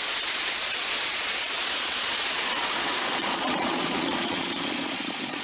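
Homemade solid/hybrid rocket motor firing: a loud, steady rushing noise of the exhaust jet. A lower rumble joins about three seconds in, and the noise eases slightly near the end.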